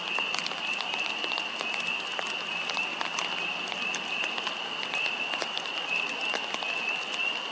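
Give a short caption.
Raindrops falling in sharp, irregular drips and taps over a steady, high-pitched chorus of frogs trilling.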